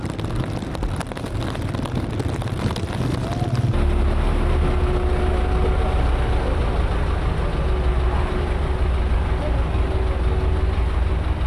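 Flooded street: splashing and clicks from people wading through water, with faint distant voices. From about three and a half seconds in, a low steady engine hum from a motorcycle being run while it is pushed through the flood water.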